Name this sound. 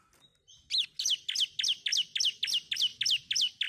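prinia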